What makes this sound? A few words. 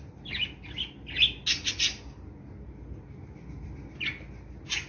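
budgerigar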